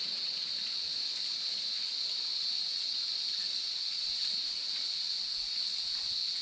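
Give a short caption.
Steady splashing hiss of a thin waterfall spilling down a rock face onto boulders, with a constant high-pitched insect drone over it.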